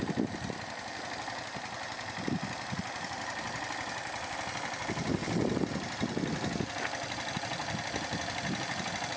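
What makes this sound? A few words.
motorcycle engine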